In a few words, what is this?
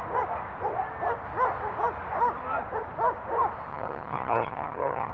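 dog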